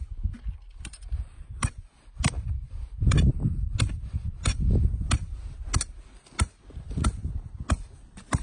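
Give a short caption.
A hammer pounding a steel earth-anchor driver rod, driving a trap's earth anchor into very hard ground.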